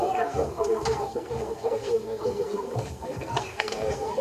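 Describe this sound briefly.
Indistinct voices of people talking at a distance.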